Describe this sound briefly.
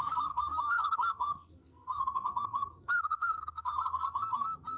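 Local-type zebra dove (perkutut) singing steadily.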